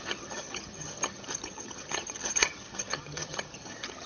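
Close-miked chewing of a mouthful of Caesar salad: irregular soft crunches and wet clicks of the mouth, a dozen or so scattered over the few seconds.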